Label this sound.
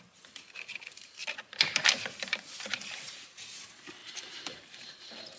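vacuum pipe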